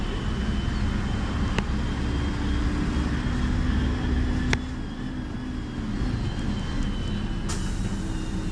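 City bus driving, its engine and road noise heard from inside the cabin as a steady low rumble. A few sharp clicks or knocks cut through it, the loudest about five seconds in, after which the rumble eases a little.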